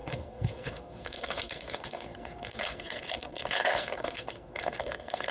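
Trading-card pack wrapper being torn open and crinkled by hand: a run of crackling, rustling tears, loudest about four seconds in.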